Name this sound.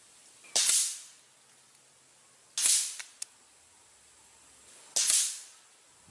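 air rifle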